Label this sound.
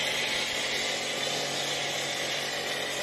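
pressure washer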